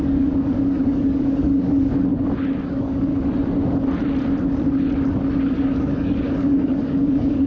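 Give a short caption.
Yamaha VX110 WaveRunner's engine running steadily under way, a loud drone holding one pitch throughout.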